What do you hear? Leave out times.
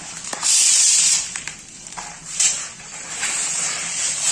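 Loose wheat grains rustling and sliding as small hands sweep them across a plastic tarp and handle a metal sieve of grain, in short hissy bursts.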